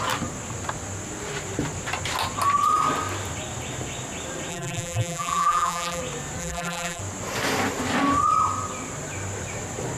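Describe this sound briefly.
Scattered light clicks and knocks.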